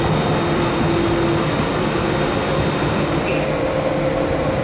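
ÖBB Class 1116 Taurus electric locomotive standing with its cooling fans running: a steady whirring hum with faint held tones.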